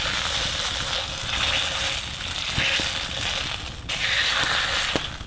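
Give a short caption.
Mackerel frying in hot fat in a frying pan, a steady sizzle with a few brief dips.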